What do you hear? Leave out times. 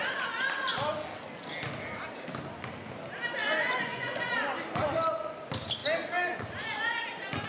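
Basketball bouncing on a hardwood gym floor, a run of sharp thumps.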